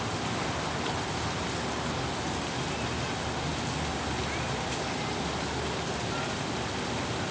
Lake Shore East Park East Water Garden From Bottom of Main Stair Case
Recorded on Zoom H4N. This is recorded at the bottom of the main staircase in Lake Shore East Park. To the right of the grand staircase are the Eastern Water Gardens and the playground. This entrance is described as the main entrance for the residents of this community. Please notice how it contrasts with the Western Water Gardens.
8 June 2017, 14:00